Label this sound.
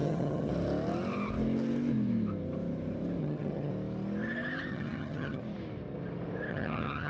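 race car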